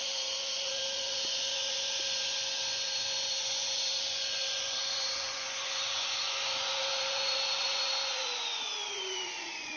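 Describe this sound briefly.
Bosch Colt 1 HP palm router, serving as the spindle of a Chinese desktop CNC machine, running at a steady speed with a high whine.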